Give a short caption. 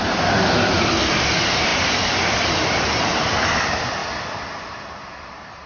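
Amtrak Vermonter passenger train led by a Siemens ACS-64 electric locomotive racing through the station at speed.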